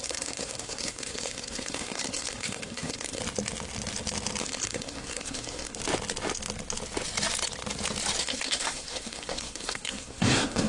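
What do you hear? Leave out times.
Kindling fire crackling and popping in the open firebox of a small sheet-metal wood stove, with a few louder snaps among the steady small crackles.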